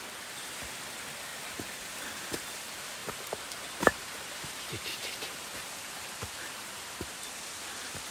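Steady rush of a mountain stream, with scattered light clicks and knocks over it; the sharpest knock is about three and a half seconds in.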